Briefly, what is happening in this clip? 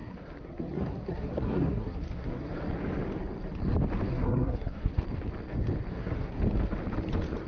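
Wind buffeting the camera microphone and tyres rolling over a dirt trail as a mountain bike descends at speed, with knocks and rattles from the bike over bumps.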